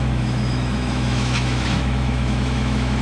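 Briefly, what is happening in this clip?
Kubota LX2610 compact tractor's three-cylinder diesel engine running steadily while its front loader works gravel.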